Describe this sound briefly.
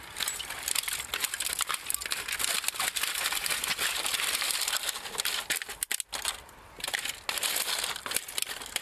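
A fax machine's plastic casing and internal parts cracking and crunching under riding boots as they stamp and grind on it: a continuous run of sharp snaps and crackles.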